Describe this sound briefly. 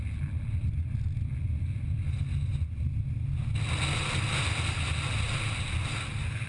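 Wind buffeting and road noise on the microphone of a camera riding on a moving vehicle: a steady low rumble.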